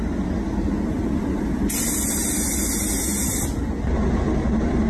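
Automotive paint spray gun hissing for about two seconds as it lays clear coat over a car's black paint, over a steady low rumble.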